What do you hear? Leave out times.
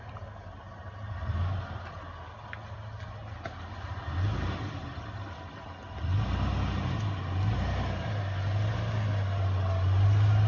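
A Toyota Land Cruiser 80-series engine revs in repeated surges as the vehicle works through a deep mudhole under load, rising and falling several times.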